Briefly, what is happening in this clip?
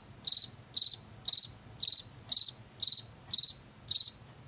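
Male field cricket calling.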